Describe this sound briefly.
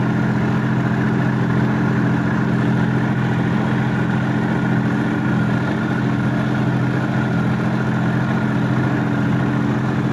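Sonalika DI-50 RX Supreme tractor's diesel engine running steadily as the tractor drives through deep paddy-field mud.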